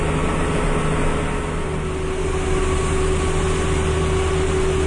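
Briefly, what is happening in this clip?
Medium bus's engine and road noise heard from inside the cabin while cruising on a highway.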